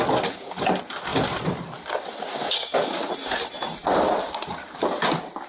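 Irregular knocks and rustling of officers' gear and clothing against a body-worn camera as they shift at a doorway, with a brief sharp clatter around the middle.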